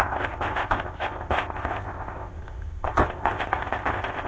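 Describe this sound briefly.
Slime mixture being kneaded and squished by hand in a plastic tub: a dense, uneven run of small sticky clicks, crackles and scrapes.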